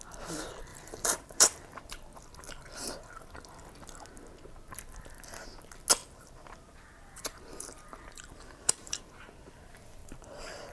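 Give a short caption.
Close-up eating sounds of a person chewing a handful of fried rice and chicken curry eaten by hand.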